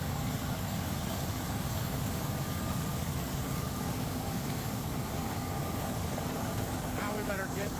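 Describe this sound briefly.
John Deere combine harvesting corn close by: a steady engine drone under a heavy, even rush of header and threshing noise.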